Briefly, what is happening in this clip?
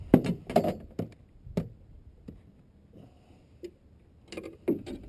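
Irregular knocks and clatter of gear being handled in a small aluminum boat, each hit ringing briefly off the hull.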